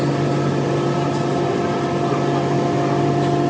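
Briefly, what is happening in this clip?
Steady hum and whir of a powered-up Okuma MA-550VB vertical machining center's motors, pumps and fans, with several steady tones.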